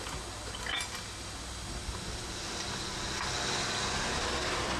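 Light metallic clinks of steel bolts and an engine-stand mounting bracket being handled and fitted by hand against the engine case, with a sharp clink about a second in and a smaller one later.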